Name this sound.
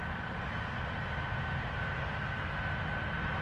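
jet engine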